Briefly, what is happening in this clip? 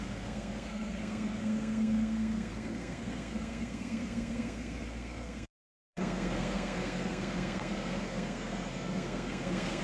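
A moving vehicle's engine humming steadily over tyre and road noise as it drives along a hill road.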